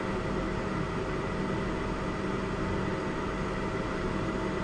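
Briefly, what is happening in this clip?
Steady low hum and hiss with a few faint constant tones, unchanging throughout: workbench room tone, with no distinct event.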